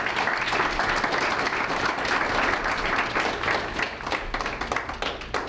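Audience applauding: many people clapping at once, starting straight away and thinning out near the end.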